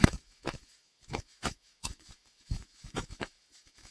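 Semi-automatic rifle fire from M4-style carbines on a firing range: about a dozen sharp shots at uneven intervals, from more than one shooter.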